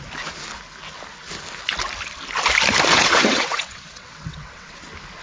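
Hooked salmon thrashing and splashing at the water's surface against the bank, one loud rough burst of splashing lasting about a second near the middle, with light water noise around it.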